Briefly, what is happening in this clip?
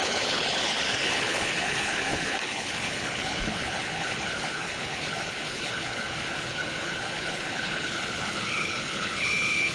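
Battery-powered Trackmaster toy train engines running on plastic track.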